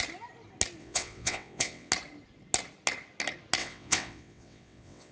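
Bharatanatyam teacher's wooden stick (thattukazhi) struck on a wooden block (thattu palagai), beating time for the dance steps: sharp, even knocks about three a second that stop about four seconds in.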